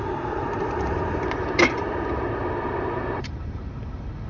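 Steady low hum inside a car, with a faint drone over it that stops a little before three and a half seconds in. A sharp click comes about one and a half seconds in, and a softer tick where the drone stops.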